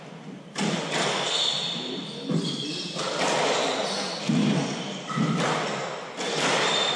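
Hardball squash rally: the hard ball cracking off racquets and the court walls every second or two, each hit echoing in the enclosed court.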